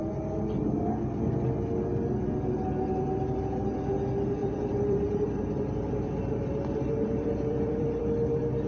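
Electric multiple unit Z 20892, a double-deck train standing still, humming from its electrical equipment: several whining tones that slowly drift in pitch over a steady low rumble.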